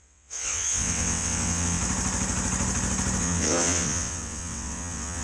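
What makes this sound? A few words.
motorcycle engine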